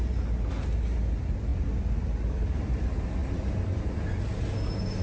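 Steady low rumble of heavy diesel engines on a ferry's car deck, a dense continuous drone with no breaks.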